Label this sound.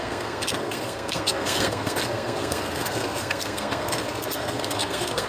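printer parts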